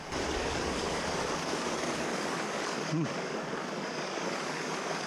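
Creek water rushing over boulders, a steady hiss that steps up louder about half a second in, with one short vocal sound from a person midway.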